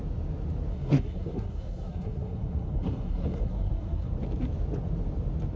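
Inside a moving car: steady low rumble of tyres and engine on the road. There is one sharp knock about half a second in.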